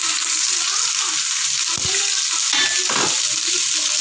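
Hot tempering oil sizzling steadily in a non-stick pan as chopped vegetables are tipped in from a steel bowl, with a few knocks about two and three seconds in.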